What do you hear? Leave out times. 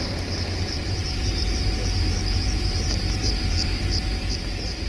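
Crickets chirping steadily, a continuous high-pitched trill, over a low, steady rumble.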